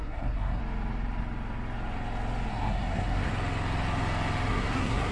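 An engine running steadily aboard a motor fishing boat, a loud, even drone.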